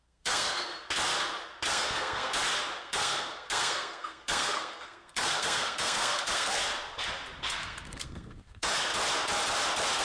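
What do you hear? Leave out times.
Rapid strings of 9mm pistol shots from a Sig P226, fired close to the ears in quick runs with short breaks between target groups. After a brief pause near the two-thirds mark, rapid fire from an AR-15-type semi-automatic rifle follows.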